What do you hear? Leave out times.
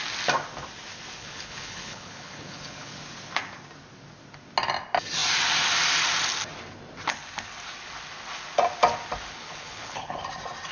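Crepe batter sizzling in a hot nonstick frying pan.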